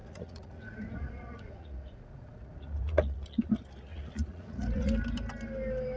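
Inside a BMW car moving slowly: low engine and road rumble, a few sharp knocks a little past the middle, and a drawn-out whine that bends in pitch as the steering wheel is turned hand over hand near the end.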